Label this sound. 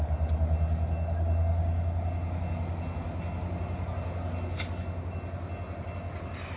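freight train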